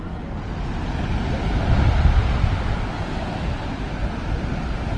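Surf washing on a sandy beach with wind rumbling on the microphone. The sound swells about two seconds in, then eases.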